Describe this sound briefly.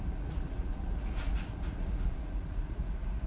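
Mitsubishi Crystal Mover rubber-tyred automated people mover running along its guideway, heard from inside the car. A steady low rumble and faint hum.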